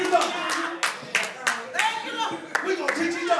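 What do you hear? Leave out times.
Congregation clapping: sharp hand claps at a quick, uneven pace, with voices calling out over and between them.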